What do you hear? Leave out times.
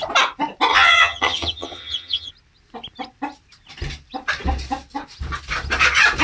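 A brood of newly hatched chicks peeping: many short high cheeps in quick runs.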